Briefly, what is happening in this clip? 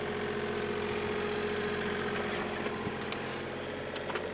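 Compact excavator's engine running steadily while it digs.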